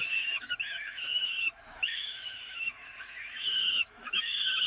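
Peregrine falcon chicks begging: a run of long, harsh, wheezy calls, about five of them, each near a second long with short breaks between, while being fed. Faint scratchy ticks sound underneath.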